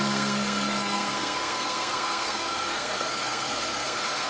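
Electric drill running at a steady speed with a high whine, drilling an eighth-inch pilot hole in sheet steel with a cobalt bit. The motor winds down just before the end.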